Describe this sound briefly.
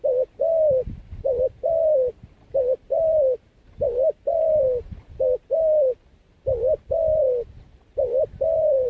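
Spotted dove cooing: soft, arched coo notes repeated in short phrases of two or three.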